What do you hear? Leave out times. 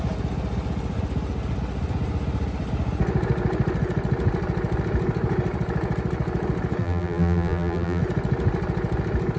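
Wheel Horse garden tractor's single-cylinder Kohler engine running steadily through a tall straight exhaust stack.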